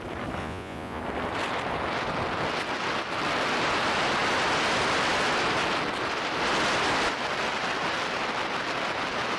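Wind rushing over the microphone and water rushing along the aluminium hull of a jon boat under way, with the 1996 Mercury 9.9 hp four-stroke outboard running underneath. The rush grows louder about three and a half seconds in.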